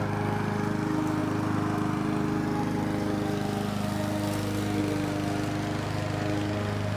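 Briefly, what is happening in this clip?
Walk-behind lawn mower running steadily.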